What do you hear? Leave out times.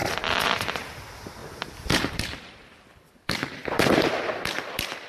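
Consumer fireworks battery firing: about a dozen sharp bangs, irregularly spaced, each trailing off in a fading hiss and crackle as the shots rise and burst.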